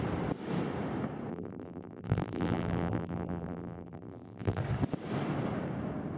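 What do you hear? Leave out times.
Aerial display fireworks.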